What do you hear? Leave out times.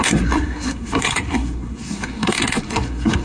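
18 mm ratcheting wrench clicking in quick runs as it is swung back and forth, turning a rusted nut off the upper control arm bolt a little at a time.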